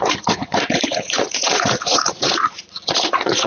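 Plastic shrink-wrap on a sealed trading-card box crinkling and crackling as fingers pick at it to open the box, a quick irregular run of crackles.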